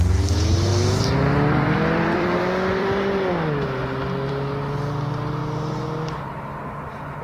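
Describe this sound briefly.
A car engine pulling away.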